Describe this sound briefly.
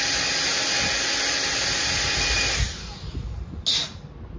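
Small brushed DC vacuum-cleaner motor with a plastic impeller, run free on a single Li-ion cell, spinning at about 23,750 RPM as a steady high whine over rushing air.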